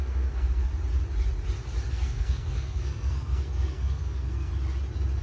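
A low, uneven rumble with a faint hiss above it.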